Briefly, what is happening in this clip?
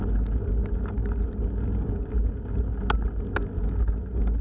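Strong wind buffeting the microphone of a camera on a moving bicycle: a constant deep rumble, with scattered sharp ticks throughout.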